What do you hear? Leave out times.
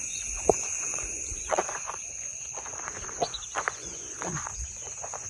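A steady chorus of crickets rings at several high pitches.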